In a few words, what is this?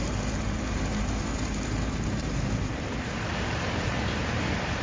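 welding arc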